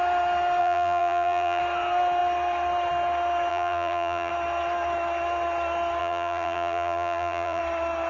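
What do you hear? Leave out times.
Radio football commentator's drawn-out goal cry.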